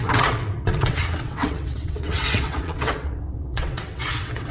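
Pages of a spiral-bound printed study booklet being turned one after another: paper rustling and swishing, several quick turns in a row.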